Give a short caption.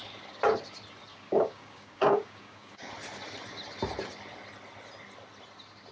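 A few short wooden knocks as a door panel is handled and set on the bench.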